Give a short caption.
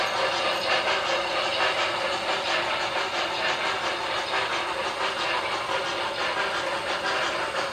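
HO scale model freight train with a steam locomotive running across the layout.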